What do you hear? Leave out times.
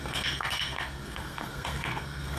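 A metal spoon stirring a thick chili paste in a ceramic bowl, clicking and scraping against the bowl's sides in quick, irregular strokes.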